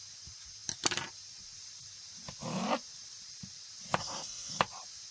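Small knife tapping down through apple onto a thin plastic cutting mat while dicing: a few sharp knocks spaced roughly a second apart. Under them, the steady hiss of a pressure cooker letting off steam.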